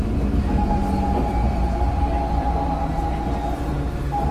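Seoul Metro Line 3 subway train running, heard from inside the carriage: a steady low rumble with a steady high-pitched tone that starts about a second in and breaks off briefly near the end.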